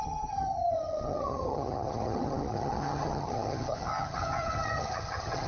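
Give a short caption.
A rider yelling while sliding down an enclosed tube water slide, over the steady rush and splash of the slide's water.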